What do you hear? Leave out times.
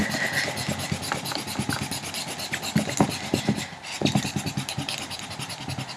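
Eraser rubbing back and forth over drawing paper, removing pencil lines.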